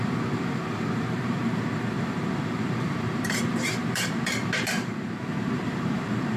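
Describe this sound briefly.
Kitchen range hood extractor fan running steadily.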